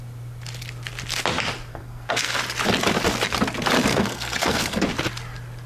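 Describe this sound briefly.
Frozen pizzas in plastic wrap being shuffled and pulled out of a freezer drawer: the packaging crinkles and crackles and the frozen packs knock together, in three spells.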